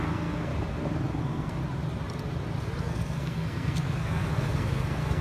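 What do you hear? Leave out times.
A motor vehicle's engine idling: a steady low hum that holds an even pitch throughout.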